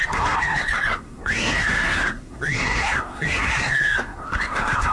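Chickens squawking and cackling: a run of harsh calls that bend up and down in pitch, with two longer squawks in the middle.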